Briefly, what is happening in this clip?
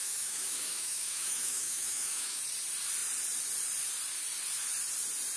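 Compressed-air paint spray gun spraying a clear varnish coat onto a motorcycle fuel tank: a steady hiss in four spells.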